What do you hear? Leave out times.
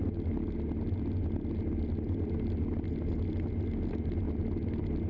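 Can-Am Outlander XMR 850 ATV's V-twin engine running at a steady cruising speed.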